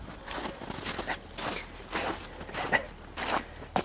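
Footsteps of a person walking on snow, a steady run of steps about two to three a second.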